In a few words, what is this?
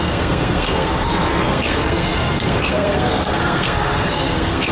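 ticking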